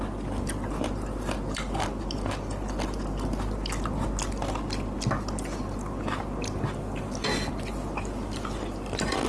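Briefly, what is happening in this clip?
People chewing and crunching crisp food close to the microphone, with scattered sharp crunches and a few light clinks of a spoon on a plate. A steady low hum is heard underneath.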